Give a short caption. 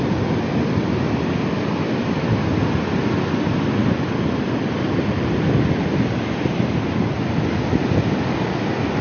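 Steady wash of surf breaking on a sandy beach, with wind rumbling on the microphone.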